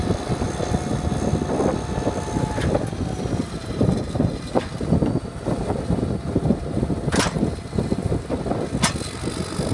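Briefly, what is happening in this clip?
1970 John Deere 644 wheel loader's 404 cu in turbocharged diesel running.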